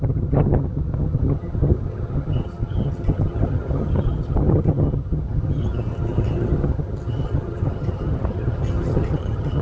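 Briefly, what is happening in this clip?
Boat motor running steadily while under way, with wind buffeting the microphone.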